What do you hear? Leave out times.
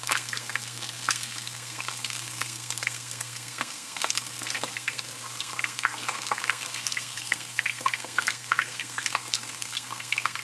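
Food frying in hot oil.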